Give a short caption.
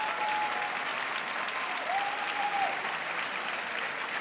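A theatre audience and the people on stage applauding steadily, a dense clatter of many hands clapping.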